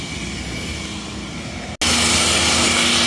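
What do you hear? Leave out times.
Steady street background.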